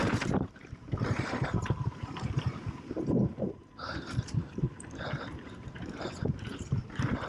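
Mountain bike descending a dirt and rock trail at speed: tyres rolling over loose dirt and stones with frequent knocks and rattles from the bike over bumps, and bursts of wind noise on the microphone.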